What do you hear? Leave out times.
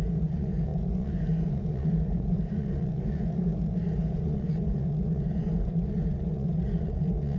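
Steady wind rumble buffeting the microphone of a camera carried on a road bike while riding.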